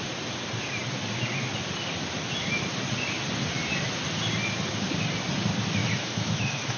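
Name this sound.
bird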